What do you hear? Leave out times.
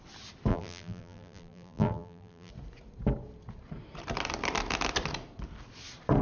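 A deck of oversized oracle cards being shuffled by hand.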